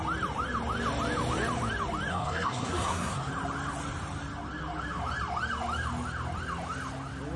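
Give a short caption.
Emergency-vehicle siren in a fast yelp.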